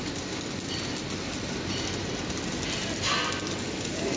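MIG (wire-feed) welding arc running on a steel fillet joint: a steady, dense crackle with spatter.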